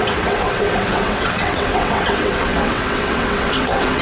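Cooking oil poured from a plastic bottle into a deep fryer, a thin trickle with many small drips and ticks. A faint steady hum runs underneath.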